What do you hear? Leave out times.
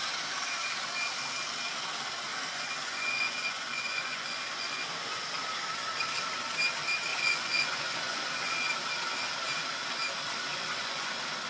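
Model railway train running along the track: a steady rolling hiss.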